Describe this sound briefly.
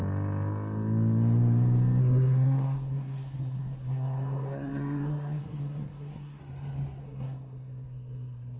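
Rover Mini Cooper 1.3i's 1275 cc A-series four-cylinder engine, heard from inside the cabin, accelerating hard.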